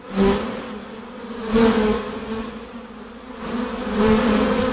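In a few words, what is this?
honeybee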